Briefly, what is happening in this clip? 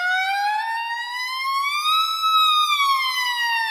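B♭ clarinet playing a wide glissando.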